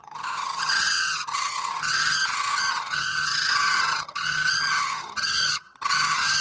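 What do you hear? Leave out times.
Cranes calling.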